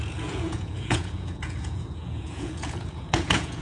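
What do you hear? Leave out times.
BMX bike rolling on concrete, its tyres giving a steady low rumble under a light metallic rattle from the bike.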